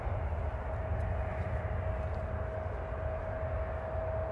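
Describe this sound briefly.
Twin turbofan engines of a narrowbody jetliner at high thrust on its runway roll.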